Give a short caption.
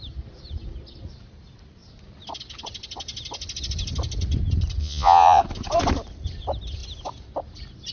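Hens clucking among their chicks.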